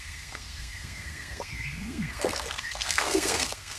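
Insects droning steadily in the background, with a short noisy rush of sound about two and a half to three and a half seconds in.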